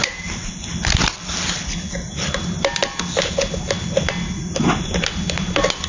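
Irregular small clicks, taps and scrapes of fingers working at a clock radio's plastic battery compartment, trying to free a lithium coin-cell battery stuck in its holder. There is a louder double knock about a second in.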